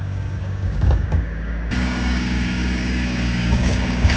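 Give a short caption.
Kubota BX23S compact tractor's three-cylinder diesel engine running steadily.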